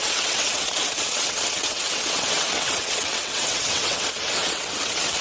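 Tissue paper crinkling and rustling steadily as it is unwrapped from a crocheted toy, with a few sharper crackles in the first half.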